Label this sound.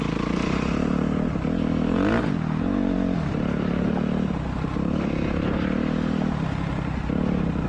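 UTV engine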